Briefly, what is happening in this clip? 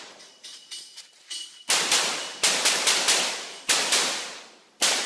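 Handgun shots in rapid strings of two to five.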